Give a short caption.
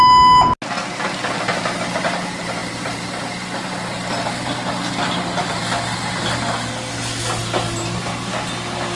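A heavy machine's engine running steadily.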